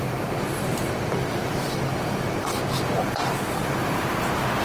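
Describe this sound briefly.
Kitchen knife working through lemon quarters on a plastic chopping board.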